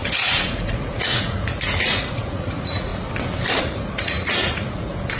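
Scissors snipping through a plaster cast bandage, a series of short, crisp cuts about one a second.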